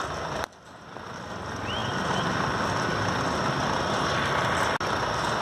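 Steady outdoor background noise at cricket practice nets, with a sharp knock about half a second in after which the sound drops away and builds back up over about a second. A short rising-and-falling chirp comes a little later.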